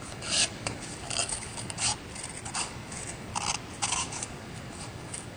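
Small scissors cutting through watercolour paper: a series of soft, short snips at an uneven pace as a stamped shape is cut out.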